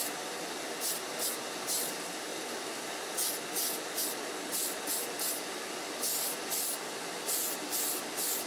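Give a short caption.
Spray booth extraction fan running steadily, with repeated short hissing bursts from an aerosol can of Tamiya Surface Primer, often several in quick succession.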